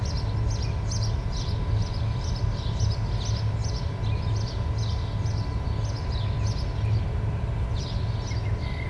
Klingenstr., Plagwitz, Leipzig, Germany - factury ventilation, hum
Ventilation drone from a building right next to the Plagwitz Wagenburg. Sound of a Siemens turbine factory, which, according to people of the laager, can be heard all over the area.
(Sony PCM D50, DPA4060)